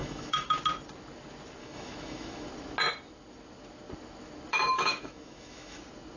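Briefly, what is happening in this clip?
Loud, steady hiss from the gas stove with sausages heating in a square pan.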